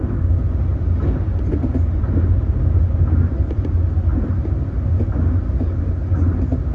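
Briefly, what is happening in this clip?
Tokyo Monorail train running at speed through a tunnel, heard from inside the front cab: a steady low drone of motors and rubber tyres on the concrete guideway beam, with faint regular clicks.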